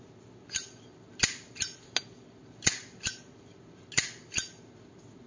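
Zippo lighter's hinged lid and cam spring clacking, about eight sharp metallic clicks that come mostly in pairs, like the lid being flicked open and snapped shut several times.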